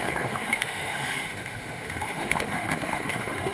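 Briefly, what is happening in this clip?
Scuba diver breathing on a regulator underwater, heard through a GoPro housing.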